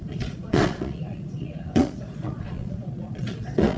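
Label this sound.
water bottle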